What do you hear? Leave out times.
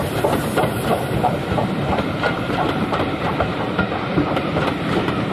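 Passenger coaches of a heritage train rolling past, their wheels clicking in a fast, even rhythm over the rail joints.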